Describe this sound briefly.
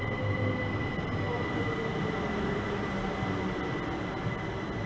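Electric multiple-unit passenger train running slowly past along a platform: a steady rumble with a high whine and a motor tone that slowly falls in pitch, the sound easing off gradually.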